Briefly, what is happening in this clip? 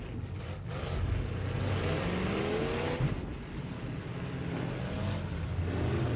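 Demolition derby car's V8 engine, heard from inside the car, revving up and dropping back several times over a steady loud running.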